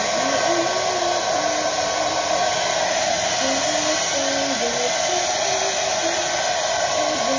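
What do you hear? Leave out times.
Handheld hair dryer running steadily, blowing air over a small dog's fur.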